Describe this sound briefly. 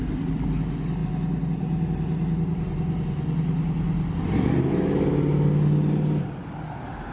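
A car engine revving hard in repeated rising surges as the car spins donuts.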